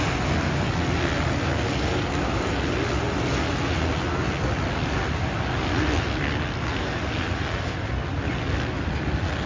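A pack of motocross bikes racing around a dirt track, their engines blending into a steady, loud din.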